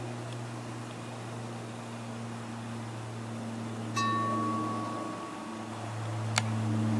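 Steady low propeller drone of a Lockheed Martin AC-130J's four turboprop engines circling overhead, swelling toward the end and then cutting off suddenly. About three and a half seconds in, a wind chime rings once and fades over a couple of seconds.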